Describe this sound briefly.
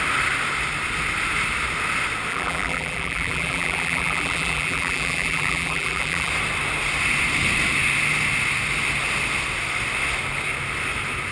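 Jet ski engine running at speed, its note shifting a little up and down with the throttle, over the steady rush of water and wind on the microphone.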